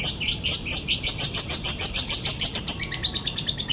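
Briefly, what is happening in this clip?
Lovebird singing a long, fast chattering trill (the 'ngekek' that keepers prize), a rapid run of high chirps.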